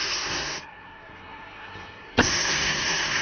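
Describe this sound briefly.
CO2 stage jet machines with LED lights firing two blasts of carbon dioxide, each a loud hiss that starts and cuts off sharply.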